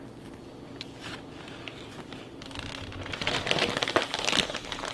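A plastic zip-top bag rustling and crinkling, growing busier about three seconds in, with a few light clicks.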